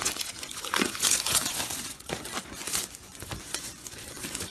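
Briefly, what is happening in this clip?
Clear plastic shrink wrap being torn and peeled off a cardboard display box and crumpled in the hands: irregular crinkling and crackling with a few sharper snaps.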